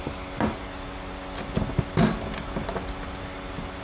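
Hard plastic lock box being handled, with a click about half a second in and a louder, sharp click about two seconds in as the lid is shut and its key lock is worked.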